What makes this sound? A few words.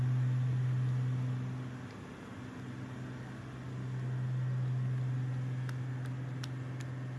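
hum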